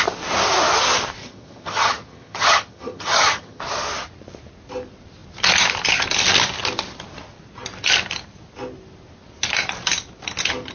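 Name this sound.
sound effects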